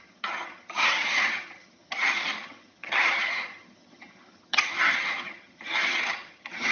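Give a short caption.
Small domed cups slid and shuffled across a wooden tabletop.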